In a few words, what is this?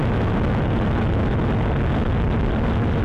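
drone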